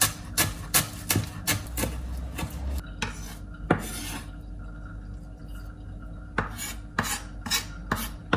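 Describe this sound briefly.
Kitchen knife chopping fresh herbs on a wooden cutting board.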